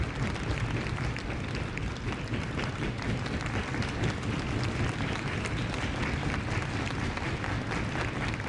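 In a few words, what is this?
applause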